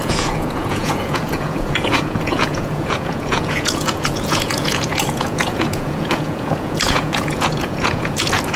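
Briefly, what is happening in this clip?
Close-miked chewing of spicy tteokbokki and boneless chicken feet: wet mouth sounds and many short clicks.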